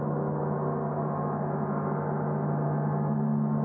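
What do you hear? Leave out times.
Three hanging gongs, a large central gong and two smaller ones, played continuously with mallets, making a dense wash of overlapping ringing tones. The sound swells slowly louder.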